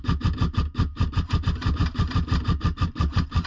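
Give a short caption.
A motor running steadily.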